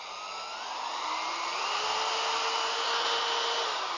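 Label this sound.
electric drill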